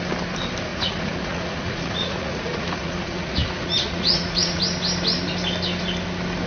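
A bird calling: a few single high chirps early, then a quick run of about seven short falling notes about four seconds in. Behind it, the steady patter of heavy rain and dripping water.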